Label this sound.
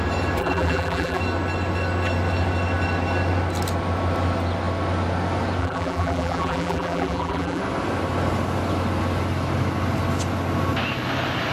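passenger train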